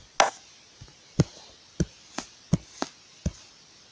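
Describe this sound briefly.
About a dozen short, sharp taps on a tablet's touchscreen, picked up by the tablet's microphone, at irregular spacing.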